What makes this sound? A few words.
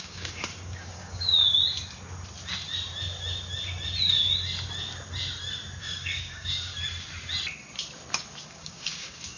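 bird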